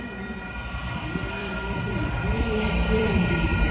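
Union Pacific train approaching a grade crossing at about 35 mph, its horn sounding a steady multi-note chord while the low rumble of the train grows louder.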